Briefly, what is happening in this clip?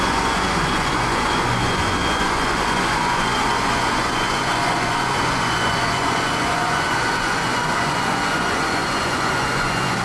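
A car coasting down on a chassis dynamometer right after a full-throttle sweep, clutch still engaged so the drivetrain losses can be measured.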